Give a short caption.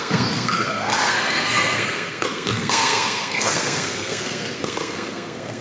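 Pickleball play in a large gym hall: repeated sharp pops of paddles hitting the plastic ball through rallies, over a steady background of voices from around the hall.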